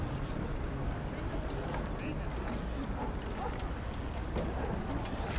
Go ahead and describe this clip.
Soundscapes > Urban
River Pier
the sound of a moving pier caused by the passage of a small boat. Recorded with a Zoom H1essential.
field-recording, wood, waves, pier, trickle, splash, relaxing, nature, ambient